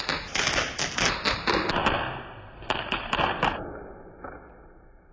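Small sky-shot firework going off: a dense hiss of sparks broken by a quick run of sharp cracks and pops for about four seconds, then a fading hiss as the sparks die away.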